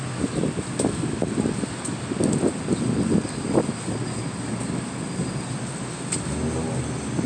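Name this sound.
urban noise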